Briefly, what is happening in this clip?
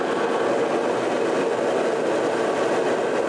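Dodge V8 engine idling steadily at operating temperature while plain water is sprayed into its throttle body to burn off carbon.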